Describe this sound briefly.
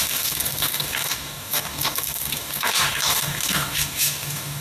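Kittens pawing at a moth against a glass sliding door.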